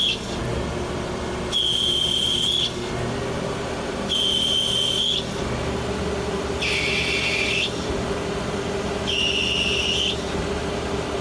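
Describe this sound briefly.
CNC lathe threading the muzzle of a Ruger 10/22 barrel under flood coolant.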